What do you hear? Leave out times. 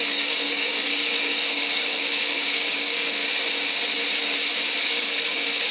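Countertop blender blending soaked almonds with water into almond milk.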